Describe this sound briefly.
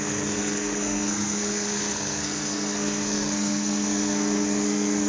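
Electric-motor-driven centrifugal blowers of a biomass gasifier plant running: a loud, steady machine hum with a rush of air over it, the hum's tones swelling and fading a little as the camera moves past.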